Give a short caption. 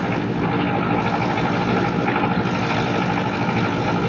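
Engine of a wooden river boat running steadily under way, with water rushing along the hull.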